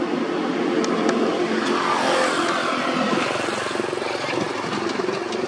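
A motor vehicle's engine running steadily and passing by, loudest about one and a half to two and a half seconds in, with its pitch falling as it goes past. A couple of faint clicks sound just after half a second in.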